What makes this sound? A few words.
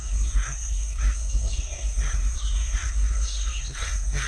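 crow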